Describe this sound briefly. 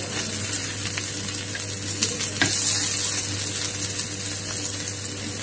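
Masala dosa sizzling in butter on a hot tawa, with a few light ticks and scrapes of a spatula as it is folded over.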